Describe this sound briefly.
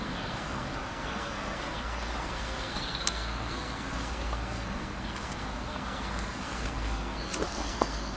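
Outdoor ambience: a steady low rumble and hiss, with short high bird chirps now and then and a few faint clicks.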